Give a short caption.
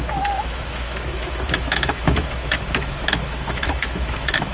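Scattered small clicks and taps of fingers working plastic parts on the back of a truck's instrument cluster, over a steady low hum.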